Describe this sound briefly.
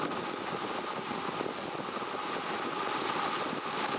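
Longboard wheels rolling fast on asphalt, with wind rushing over the microphone, a steady roar with small clicks from the road surface.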